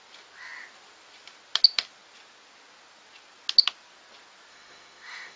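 Push buttons on an Avionic RCB7X radio-control transmitter being pressed to step through its menus: two quick groups of sharp clicks, about two seconds apart.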